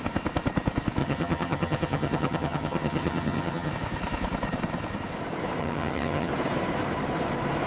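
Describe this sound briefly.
CH-53K King Stallion heavy helicopter's turboshaft engines and rotor running up after engine start. A steady turbine whine comes first.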